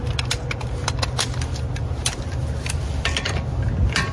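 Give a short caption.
Scattered metallic clinks and rattles of a torque wrench and its socket being handled and fitted onto a wheel's lug nut, over a steady low rumble.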